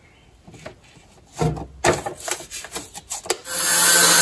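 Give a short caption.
Stiff paper template being pressed, rubbed and creased by hand against a rusted steel floor pan: irregular rustles and taps with short pauses.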